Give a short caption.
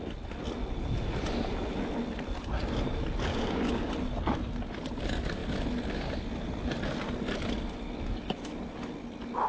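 Mountain bike descending a rough singletrack trail at speed: a steady rumble of tyres and rushing air, broken by frequent clicks and knocks as the bike rattles over roots and rocks, over a faint steady buzz.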